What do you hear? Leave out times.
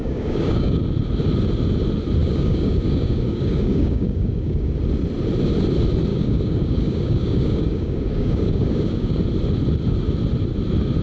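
Wind rumbling steadily and heavily on the microphone of a camera on a moving motorcycle, with the bike's running and road noise mixed in beneath it.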